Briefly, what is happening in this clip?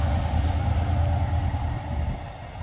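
Diesel train engine running loud and low as a train passes.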